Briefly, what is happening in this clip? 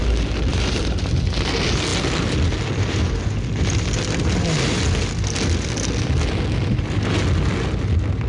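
Torrential rain drumming on a car's roof and windshield, heard from inside the car: a dense, loud, unbroken hiss full of sharp pattering hits, over a low rumble.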